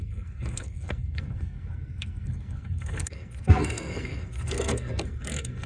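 Scattered clicks, scrapes and rattles of a hand and a socket working at the distributor hold-down in a truck's engine bay, with a sharp knock about three and a half seconds in, over a low steady hum.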